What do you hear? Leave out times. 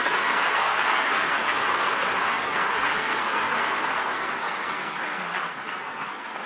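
An audience applauding.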